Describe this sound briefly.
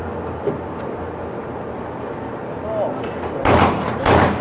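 12-gauge shotgun shots at skeet doubles.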